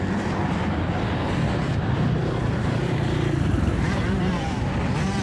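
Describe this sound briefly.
Off-road dirt bike engines revving hard and changing gear as the bikes race over sand, their pitch rising and falling over and over, with more than one bike heard at once.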